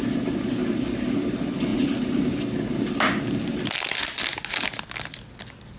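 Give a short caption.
A low hum.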